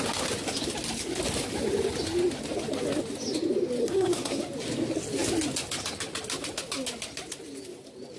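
Domestic pigeons cooing, a low wavering coo that carries on throughout. Wings flap near the start, and a fast run of sharp flutters, about eight a second, comes about five and a half to six and a half seconds in.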